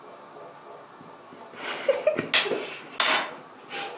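A woman coughing and spluttering on a mouthful of dry ground cinnamon: after a quiet start, three short bursts, the last, a little over three seconds in, much the loudest. The powder is getting into her throat.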